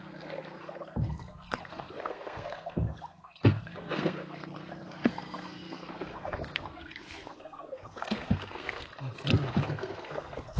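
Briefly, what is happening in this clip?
A small wooden boat being paddled on a river: irregular splashes of the paddle in the water, with sharp knocks now and then.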